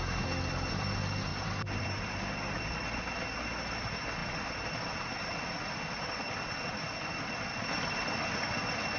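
Stream water pouring down a small cascade over muddy rock: a steady rushing noise, with a few faint thin high tones running through it.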